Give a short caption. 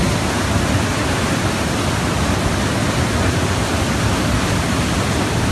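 Steady loud rush of water driving a small hydro turbine, an even noise with no change in it.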